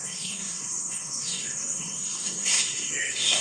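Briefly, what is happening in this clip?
Birds calling in the trees.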